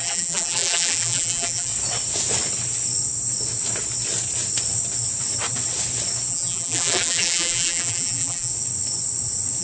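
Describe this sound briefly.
Clear plastic greenhouse cover rustling and crinkling in several short bursts as it is pulled down over the metal shelf frame, over a steady high-pitched drone of insects.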